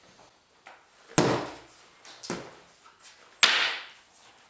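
Full-length wooden cane striking padded strike shields in turn: four sharp smacks about a second apart, the second one lighter.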